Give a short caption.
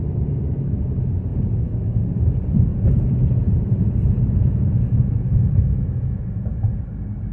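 Kia Seltos pulling away from a stop and cruising, heard from inside the cabin.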